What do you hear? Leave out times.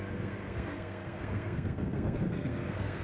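Motor of an outrigger boat running steadily at cruising speed, a constant low drone, with water rushing and splashing along the hull.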